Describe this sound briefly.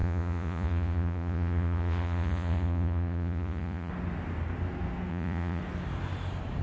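Diesel multiple unit's engine running with a steady low rumble as the train creeps along the platform.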